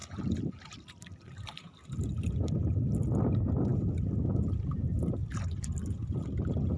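Wind rumbling on the microphone and water lapping around a small fishing boat. The rumble drops away for about two seconds near the start, then comes back.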